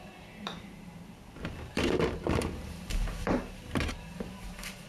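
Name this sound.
golf ball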